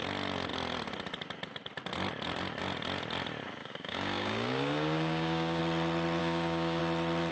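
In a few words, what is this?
brushcutter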